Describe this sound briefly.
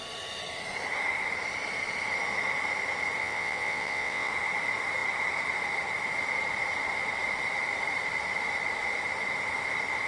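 Small pink handheld hair dryer running steadily, a rushing blow with a whine.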